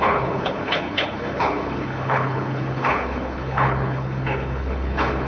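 A hammer knocking irregularly, about one to two short blows a second, over a steady low hum.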